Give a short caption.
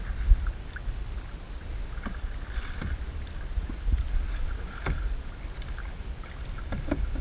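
Canoe paddles dipping and pulling through choppy lake water, with soft splashes over a steady low rumble and a few sharp knocks.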